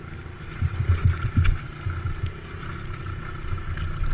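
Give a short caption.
Motocross bike engine running under way.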